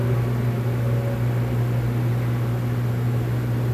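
A steady low hum over a faint even hiss, unchanging throughout, with no distinct handling or tape sounds standing out.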